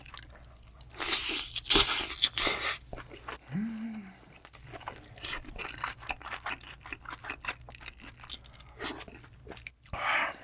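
Close-miked chewing of a big mouthful of raw yellowtail rice bowl mixed with fresh lettuce and greens. The loudest, densest chewing comes about one to two and a half seconds in, then it settles into softer, scattered chewing.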